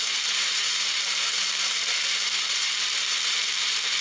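Personal bullet-style blender running, a loud steady whir with a constant low hum, as it blends strawberries, ice cream and maple syrup into a milkshake.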